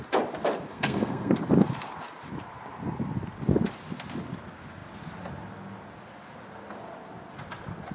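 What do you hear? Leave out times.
Work noise from cleaning a garage door frame.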